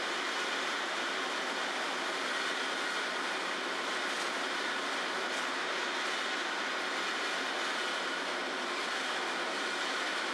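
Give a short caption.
Steady mechanical din of a truck dumper tipping a loaded wood-chip trailer, with chips sliding out of the raised trailer into the receiving pit. It runs unbroken, with a faint high whine in it.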